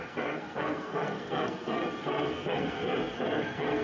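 Model steam locomotive running, its chuffing a steady rhythm of hissy puffs about three a second, with the passenger cars rolling on the track.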